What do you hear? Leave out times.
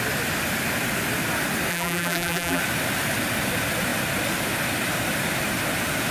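Wide, low waterfall cascading over a rock ledge.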